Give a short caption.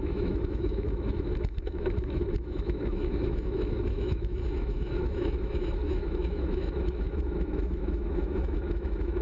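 Wind rushing over a handlebar-mounted GoPro's microphone during a fast road-bike descent, with the tyres running on asphalt: a steady, loud, low rumble.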